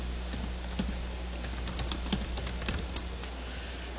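Typing on a computer keyboard: a run of quick key clicks, thickest in the second half, over a steady low hum.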